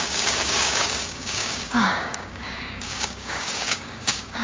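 Plastic carrier bags rustling and crinkling as takeout food is unpacked, fading after the first second or so, then a few light clicks and knocks of utensils near the end.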